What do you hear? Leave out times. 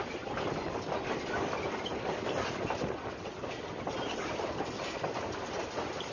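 Passenger railcar rolling along the track, heard from on board: a steady rumble of wheels on rail with dense clicking and clacking.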